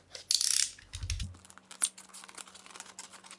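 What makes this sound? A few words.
cardboard box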